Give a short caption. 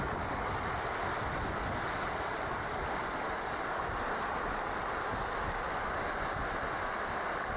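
A swollen river in flood, fast muddy water rushing in a steady, even wash of noise, with wind buffeting the microphone.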